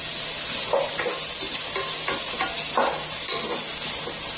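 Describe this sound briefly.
Chopped onions sizzling in hot coconut oil in a non-stick pot, a steady frying hiss.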